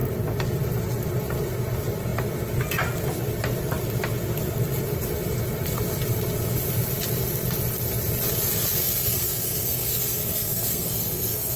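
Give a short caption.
Chopped Japanese leek frying in oil in an iron wok, a wooden spatula clicking and scraping against the pan, over a steady low hum.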